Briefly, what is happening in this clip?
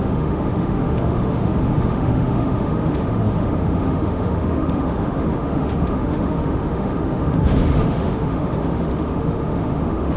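A car driving, heard from inside the cabin.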